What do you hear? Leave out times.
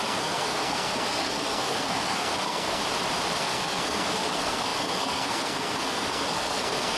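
Waterfall cascading down a rocky slope into a boulder-strewn stream: a steady, unbroken rush of falling water.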